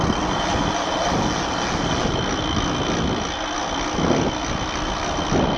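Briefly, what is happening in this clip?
Wind rushing over the action camera's microphone, mixed with mountain-bike tyres rolling on asphalt on a downhill ride, swelling and easing irregularly.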